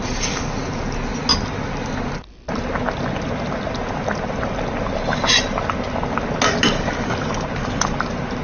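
Rice boiling in mutton broth in a metal pot: a steady bubbling, with a few light clinks of a metal spoon against the pot, the loudest two close together about two thirds of the way in.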